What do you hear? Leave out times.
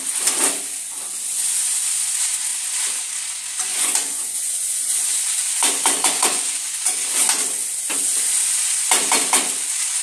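Noodles sizzling with a steady hiss in a frying pan on a gas stove while a spatula stirs and tosses them.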